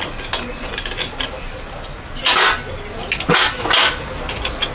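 Metal clicks and clinks of hand tools and loose parts on a 150 cc motorcycle engine being taken apart, with three louder rattling scrapes in the second half.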